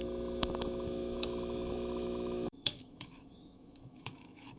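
Espresso machine's pump humming steadily while a shot pours, with a few sharp clicks; the hum cuts off abruptly about two and a half seconds in. Then faint clinks of a metal spoon stirring in a ceramic cup.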